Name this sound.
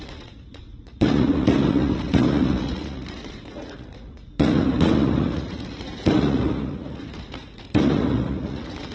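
fireworks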